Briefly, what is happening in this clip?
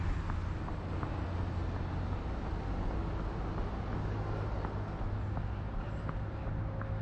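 Road traffic on the street alongside: cars passing with a steady low rumble that swells and fades as vehicles go by.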